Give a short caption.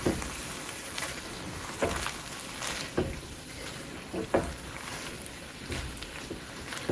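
Ground turkey and vegetables sizzling in a frying pan as they are stirred, a steady faint hiss broken by irregular scrapes and knocks of the stirring utensil against the pan.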